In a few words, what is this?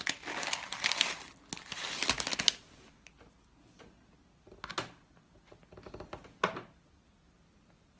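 plastic packaging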